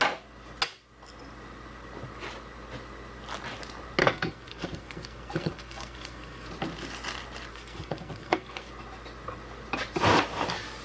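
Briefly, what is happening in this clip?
Parts of a drill bit sharpener being handled and set down on a workbench: scattered clicks, knocks and rubbing.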